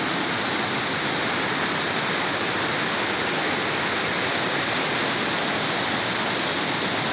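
Loud, steady rushing of a waterfall: a river pouring white water over a series of rock ledges and cascades.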